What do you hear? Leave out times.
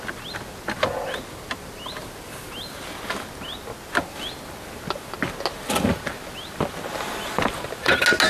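Sharp clicks and knocks of bar clamps and wood being handled at a workbench.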